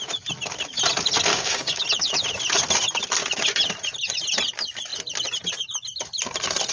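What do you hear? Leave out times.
A brood of 17-day-old chicks, frizzle and regular, peeping over and over in short high chirps.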